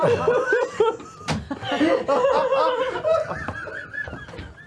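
A group of men and women laughing together, several voices overlapping, tailing off near the end.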